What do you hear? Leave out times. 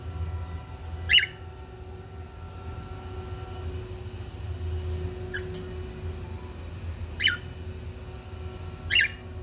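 Cockatiel chirping and singing.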